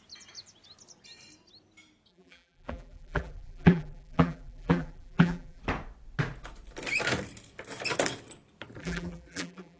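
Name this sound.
footsteps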